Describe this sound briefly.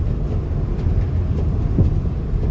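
Steady low rumble of a U-Haul GMC box van driving on a snow-covered road, with engine and tyre noise heard from inside the cab and faint scattered ticks on top.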